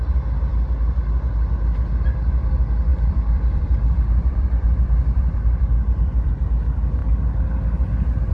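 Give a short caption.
Diesel-electric freight locomotives pulling a train slowly past, their engines running in a steady low drone with no horn.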